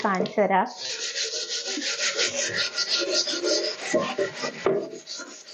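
A scrubber rubbing around the inside of an aluminium pot in quick, scratchy back-and-forth strokes as it is scoured clean. The scrubbing starts about half a second in and keeps going.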